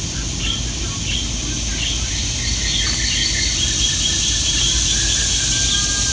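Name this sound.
insects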